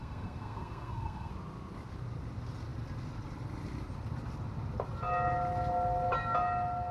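Railway level-crossing warning bell starting to ring about five seconds in: a chime of several steady tones, struck again roughly once a second. Before it there is a steady low rumble of traffic.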